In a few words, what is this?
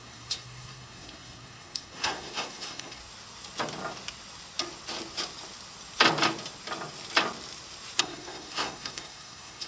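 grilling fish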